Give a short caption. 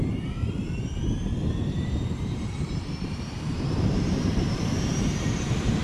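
Eurocopter AS365 Dauphin helicopter starting up.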